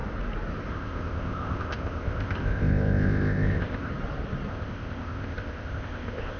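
Street traffic heard from a moving bicycle, a steady rumble with a motor vehicle's engine hum rising loudest for about a second, around two and a half seconds in.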